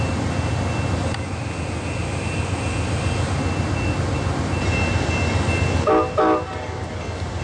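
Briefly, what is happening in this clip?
Amtrak passenger train passing at speed.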